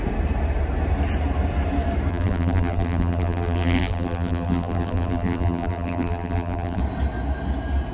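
Several BNSF diesel-electric locomotives running light past at close range: a steady, heavy low engine rumble with the noise of wheels rolling on the rail. A short hiss comes about three and a half seconds in, with a fainter one a little before it.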